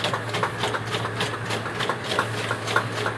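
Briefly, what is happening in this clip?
Rotary plastic bottle-cap machine running: a fast, steady clatter of rapid clicks over a low hum, with a few brief hisses along the way.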